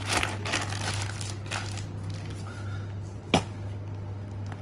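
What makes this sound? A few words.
piping bag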